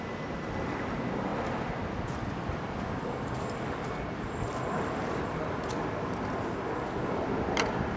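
Steady outdoor city ambience of traffic rumble and wind, with a single sharp click about seven and a half seconds in.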